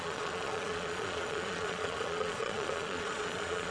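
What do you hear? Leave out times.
KitchenAid stand mixer's motor running with a steady hum as it mixes batter.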